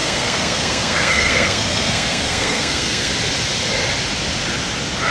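Steady rushing of a small forest waterfall and stream, with a bird giving three short two-toned calls a few seconds apart.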